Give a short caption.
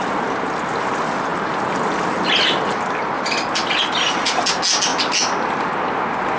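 Small garden birds chirping.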